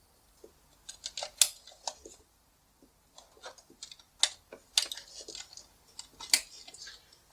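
Scattered sharp plastic clicks and taps from handling a plastic RJ45 cable tester as Ethernet cable plugs are pushed into its sockets.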